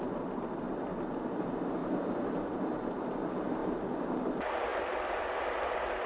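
Steady road and tyre noise of a vehicle driving on wet pavement, heard from inside the cab. About four and a half seconds in the sound changes suddenly, losing its deep rumble and turning to a brighter hiss.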